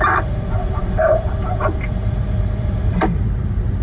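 A dog barks three times in short barks within the first two seconds. A single sharp click comes near the end.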